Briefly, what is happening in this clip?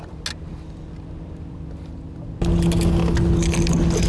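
Baitcasting rod and reel being handled and cranked, with faint clicks over a steady low hum.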